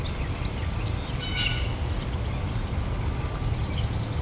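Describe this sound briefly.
Outdoor street ambience: a steady low rumble.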